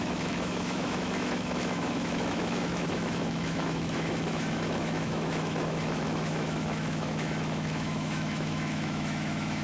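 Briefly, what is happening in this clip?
Tow boat's engine running steadily at towing speed, a constant low drone, over a loud rush of wind and wake water.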